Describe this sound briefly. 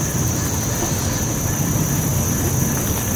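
Steady, high-pitched chorus of crickets, one unbroken shrill tone.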